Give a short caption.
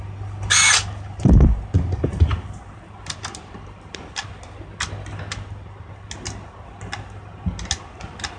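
Handling noise from a Canon EOS-1 film camera body.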